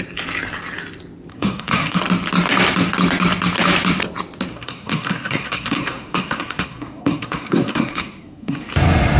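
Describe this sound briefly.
A plastic spoon stirring and beating thick oat pancake batter in a bowl.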